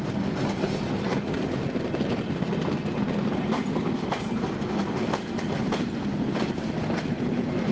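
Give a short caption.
Passenger train hauled by a G22 diesel locomotive pulling out of a station. Its coaches roll past steadily, with the wheels clicking over rail joints and switches.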